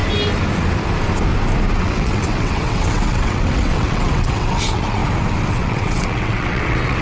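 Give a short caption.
Scattered metallic clicks and taps of hand tools on scooter engine parts during reassembly, over a steady low background rumble.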